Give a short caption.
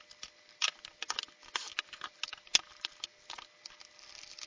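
Screws being backed out of the plastic housing of a Ryobi P310G cordless caulking gun with a hand screwdriver, and the loose screws and plastic parts set down on a wooden bench: quick, irregular small clicks and taps.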